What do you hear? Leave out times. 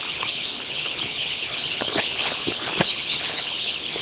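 Birds singing outdoors: many short, high chirps, each sliding down in pitch and repeated throughout, over a steady high hiss, with a few faint clicks scattered through it.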